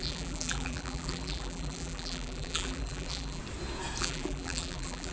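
Close-up chewing of soft fish and rice, with scattered short, wet mouth smacks and clicks a few times over the seconds.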